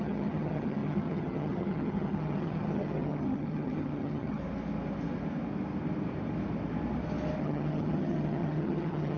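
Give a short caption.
Volvo B7RLE single-deck bus with a ZF automatic gearbox, heard from inside the passenger saloon, its engine and drivetrain running.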